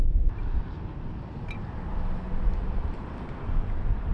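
Wind buffeting an outdoor microphone: a gusty low rumble, with an even rushing hiss that comes in abruptly just under half a second in.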